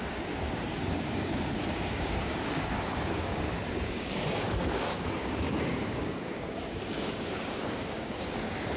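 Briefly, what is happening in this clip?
Gulf of Mexico surf breaking and washing up the beach, swelling and easing several times, with wind rumbling on the microphone.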